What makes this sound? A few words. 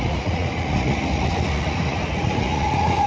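train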